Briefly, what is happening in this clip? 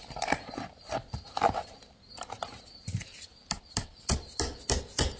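Hammer striking a punch to drive an emblem rivet through the metal of a steering-wheel airbag module: some soft clicks and handling.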